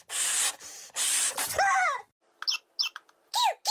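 A rubber balloon being blown up by mouth: three long breathy blows in the first second and a half. These are followed by several short squeaky tones that rise and fall.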